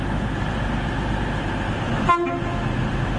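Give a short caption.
Class 43 HST power car diesel engines running under the station roof.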